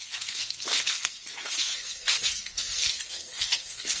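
Footsteps crunching through dry leaf litter, an irregular run of crackly steps.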